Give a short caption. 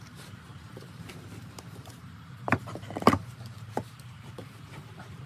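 Stone blocks knocking and clacking against one another as they are set by hand into place as steps.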